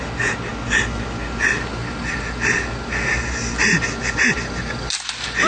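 Wheezing, breathy laughter in short gasps about every half second, with a few voiced squeaks, ending in a loud sharp gasp or shriek.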